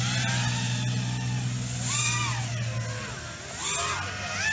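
Racing quadcopter motors whining, their pitch sliding up and down as the throttle changes, over a steady low hum that drops out briefly about three seconds in.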